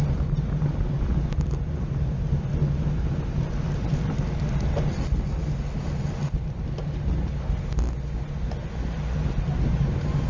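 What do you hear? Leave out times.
Steady wind buffeting on the microphone of a camera mounted on a road bike moving at racing speed, a loud low rumble that never lets up.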